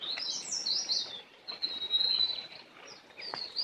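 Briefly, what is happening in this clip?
A small songbird singing.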